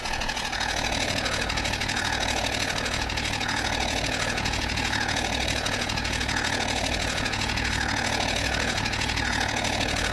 spaceship mixer
My wife got this strange little mixer made of plastic - it sounds like a futuristic flying car or something - very scifi. Goofy and bit steampunk maybe.
recorded with zoom h5
gadget, mixer, propeller, scifi, steampunk